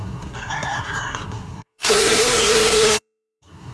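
A short pitched call in the background, about a second long, then a loud burst of static with a steady hum running through it for just over a second, cut off cleanly by dead silence on either side like an edited-in transition effect.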